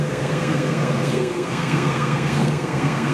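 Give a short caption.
Brother GTX direct-to-garment printer running mid-print: a steady mechanical hum with faint higher tones.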